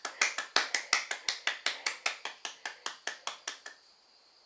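A person clapping their hands fast and evenly, about six sharp claps a second, which stop abruptly about three and a half seconds in.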